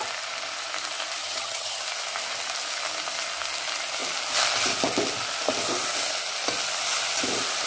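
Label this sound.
frying food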